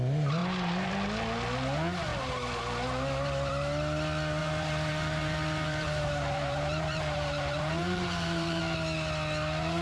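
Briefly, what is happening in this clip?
A sportbike engine is held at high revs, pitch fairly steady, through a burnout, with the rear tyre spinning on the track.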